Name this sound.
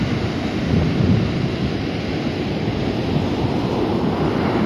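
ocean waves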